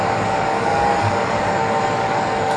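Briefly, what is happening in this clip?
Cooling fan of a Selco Genesis 140 inverter welder running with a steady whir and a faint steady tone.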